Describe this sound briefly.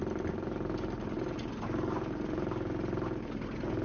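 Small boat's outboard motor running steadily at trolling speed, with a few faint clicks of handled fishing gear.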